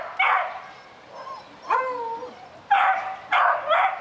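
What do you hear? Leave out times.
Beagle puppy barking and yelping at a rabbit: a few single barks.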